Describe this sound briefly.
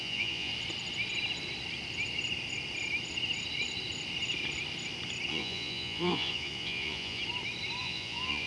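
Dusk chorus of insects: a steady high-pitched shrill.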